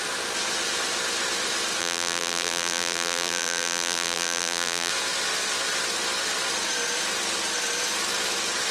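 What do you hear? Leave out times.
1994 Camaro's 3.4 L V6 running at a steady idle just after starting, its serpentine belt turning on a new tensioner. A slight grind and a faint wavering whine come from the belt drive, which the owner thinks will mean replacing the water pump.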